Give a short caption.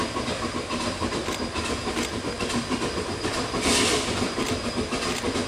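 Shay geared steam locomotive No. 4 of the Cass Scenic Railroad working hard up grade, its exhaust chuffing in a fast, steady beat that grows steadily louder as it approaches.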